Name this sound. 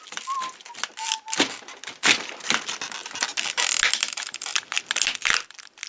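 whistling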